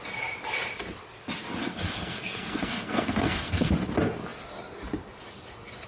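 Hands rummaging in a cardboard box and lifting out loose parts: rustling and rubbing of cardboard and packing, with a few knocks as parts touch and one sharp knock about four seconds in.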